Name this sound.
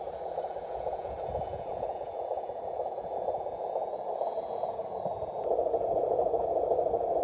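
RC truck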